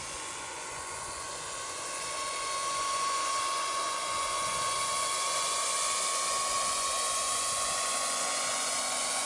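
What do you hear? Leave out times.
Gas-turbine engine and rotors of a large radio-controlled Sikorsky S-64 Skycrane scale model helicopter: a steady high whine over a rushing hiss.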